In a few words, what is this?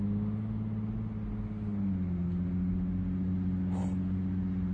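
car engine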